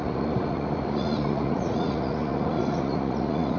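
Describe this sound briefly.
Class 66 diesel locomotive's two-stroke V12 engine running with a steady low drone as the locomotive pulls slowly away, gradually fading a little.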